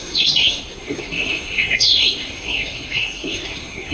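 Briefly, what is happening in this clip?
Birds chirping.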